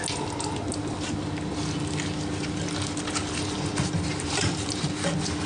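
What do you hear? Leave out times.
Scattered drips and small wet clicks as a soaked cloth is handled and wrapped around the base of a sink faucet to treat mineral buildup.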